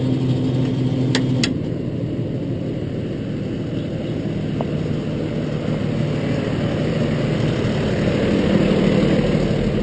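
Truck engine idling steadily, its revs unchanged because the jetter's throttle switch gives no momentary up or down. A steady hum with two sharp clicks stops about one and a half seconds in.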